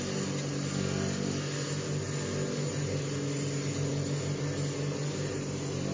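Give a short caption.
A sword-sharpening grinder's motor running with a steady hum, level in pitch throughout.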